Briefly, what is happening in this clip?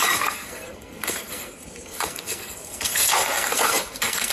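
Steel trowel scraping and scooping wet cement-plaster (stucco) mud out of a plastic bucket and onto a hawk, with sharp clicks of metal on the hawk. It comes as separate scrapes.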